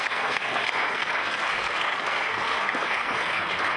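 Audience applauding: steady, dense clapping from a large seated crowd.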